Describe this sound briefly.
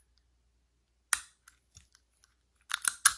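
Small metal clicks from lock picks and a tension tool being worked in and out of a Master combination lock's keyway.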